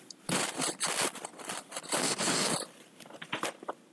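Crumpled tissue paper rubbed hard across a whiteboard to erase it: two long wiping strokes, with fainter rustles and scrapes of the paper between them.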